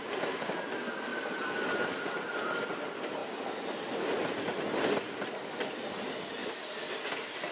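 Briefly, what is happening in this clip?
R68A subway train approaching over the switches and passing close by, its wheels clattering over rail joints and switch frogs in a run of clacks.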